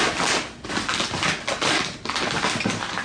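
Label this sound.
packaging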